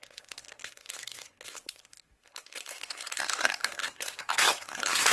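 Thin plastic wrapper crinkling and crackling as it is pulled off a 4x4 speed cube, getting louder in the second half.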